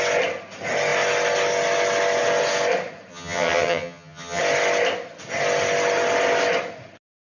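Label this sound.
pressure washer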